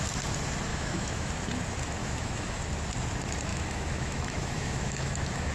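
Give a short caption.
Sauced sockeye salmon fillets sizzling on a charcoal grill: a faint steady hiss with scattered small pops and crackles as the juices cook.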